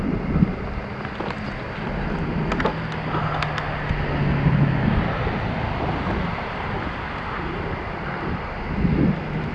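Wind buffeting the microphone of a camera on a moving bicycle, a steady low rumble. A faint low hum runs from about half a second in to about halfway, and a few light clicks come around the middle.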